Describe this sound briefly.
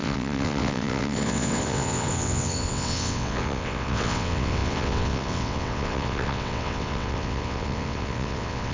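Diesel garbage truck driving along the street, its engine pitch rising and falling as it pulls away and slows.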